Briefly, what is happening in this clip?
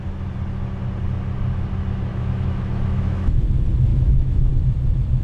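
Mazda RX-7 FD rotary engine idling, with a steady low hum and rapid pulsing from the exhaust. Its tone shifts abruptly a few times.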